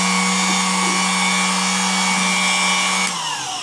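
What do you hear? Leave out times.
Dumore high-speed sensitive drill press running with a steady whine.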